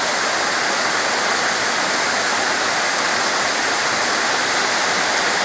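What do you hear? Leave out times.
Heavy rain falling steadily in a storm, a dense, even hiss.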